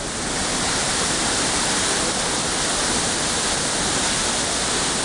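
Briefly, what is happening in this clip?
Mountain waterfall and torrent carrying a lot of water down a narrow rock gorge: a loud, steady rush of water.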